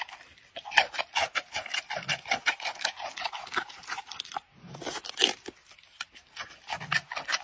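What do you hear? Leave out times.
Giant panda chewing a chunk of pumpkin: rapid, dense crunching bites.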